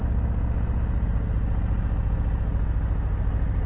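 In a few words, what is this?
motorcycle engine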